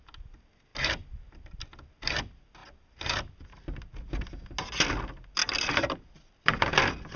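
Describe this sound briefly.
Hacksaw cutting through a fiberglass sheet.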